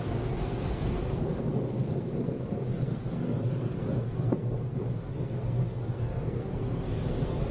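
Car wash air dryers blowing, heard from inside the car: a loud, steady rushing noise, its highest hiss thinning a little over halfway through.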